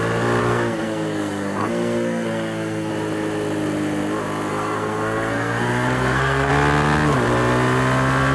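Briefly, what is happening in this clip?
Yamaha MT-07's 689 cc parallel-twin engine being ridden hard.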